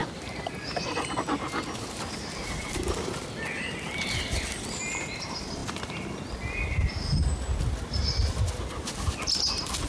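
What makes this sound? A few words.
dog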